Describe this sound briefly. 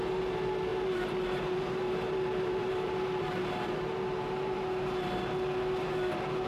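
Case W20E wheel loader's diesel engine running steadily under work, with a constant whine over the engine noise, heard from the operator's cab.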